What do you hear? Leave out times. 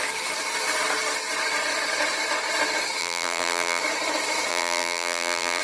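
Bandsaw running steadily while its blade cuts a curve through a thick wooden board.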